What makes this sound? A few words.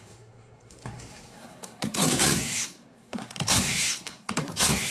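power tool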